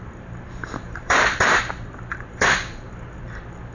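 Three sharp clacks from handling steel tools and the spindle, two close together about a second in and a third a second later.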